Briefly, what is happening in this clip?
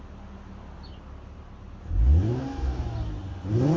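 Mercedes-Benz W211 E320 exhaust fitted with an E55 AMG cat-back system (resonator and mufflers), heard at the tailpipes. The engine idles steadily.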